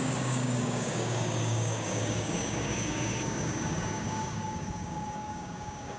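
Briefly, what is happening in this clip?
ATR 72-500's twin Pratt & Whitney PW127 turboprop engines at takeoff power as the airliner lifts off and climbs past.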